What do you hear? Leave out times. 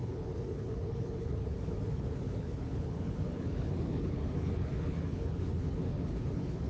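Car wash drying blowers running, a steady, loud rush of air blasting over the car, heard from inside the car.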